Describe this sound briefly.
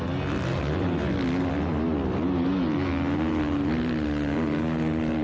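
Motocross bike engine running hard at racing speed, recorded from the bike itself. Its pitch rises and falls repeatedly as the throttle is worked and gears are shifted.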